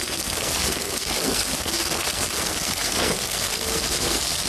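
Battered banana pieces deep-frying in hot oil in a wok: a dense, steady sizzle and crackle.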